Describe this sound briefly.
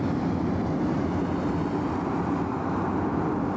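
Airbus A340-300's four jet engines heard from a distance as the airliner rolls out on the runway after landing: a steady, loud rumble with a hiss above it that slowly sweeps in pitch.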